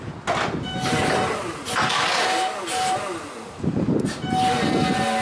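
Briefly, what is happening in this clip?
Forklift driving with a load, rattling and clanking.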